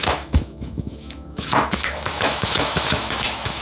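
A tarot deck being shuffled by hand: an irregular run of quick card slaps and flicks, with a short lull about a second in.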